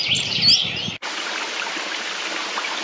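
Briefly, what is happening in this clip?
Coal tits calling with many short, high, thin chirps.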